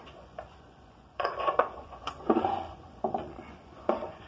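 Sewing machine metal parts and a screwdriver clinking and knocking together as a part is opened up with the screwdriver: a run of sharp metallic clinks and scrapes starting about one and a half seconds in.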